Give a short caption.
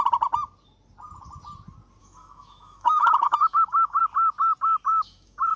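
Zebra dove (perkutut) cooing: a series of repeated phrases, each a quick run of rolling notes at one steady pitch, with short pauses between.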